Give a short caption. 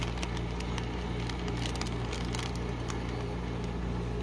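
Foil snack bag of chocolate-covered pretzels crinkling and rustling in gloved hands.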